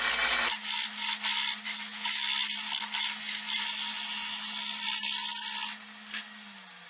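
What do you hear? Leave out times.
Round cutter scraping the inside of a piece spinning on a Grizzly wood lathe.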